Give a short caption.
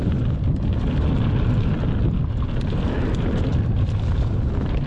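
Mountain bike ridden fast down a rough trail, heard from a chest-mounted camera: heavy wind buffeting on the microphone over the rumble of knobby tyres on dry leaves and dirt and the bike rattling over rough ground.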